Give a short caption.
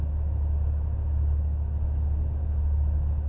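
Steady low rumble of an idling truck engine.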